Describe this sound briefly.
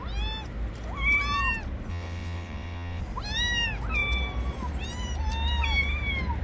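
Stray kittens mewing again and again.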